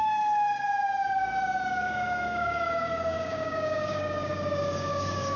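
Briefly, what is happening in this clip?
Fire engine on an emergency run: its siren winds up steeply, holds a high wail.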